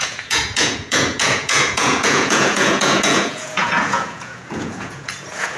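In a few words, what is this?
hammer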